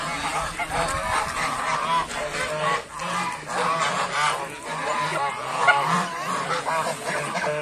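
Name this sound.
goose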